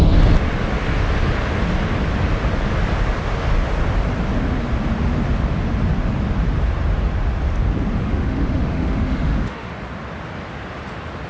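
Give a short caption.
Van cabin noise while driving on a wet road.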